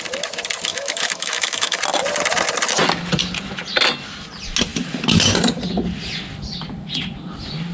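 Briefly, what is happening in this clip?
Hand tools clicking and clinking against metal scooter parts in a string of short, irregular knocks, over a low steady hum.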